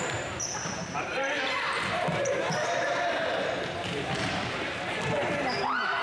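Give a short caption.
Many young people's voices calling and chattering in an echoing sports hall, mixed with frequent short squeaks of sneakers on the gym floor and the patter of running feet.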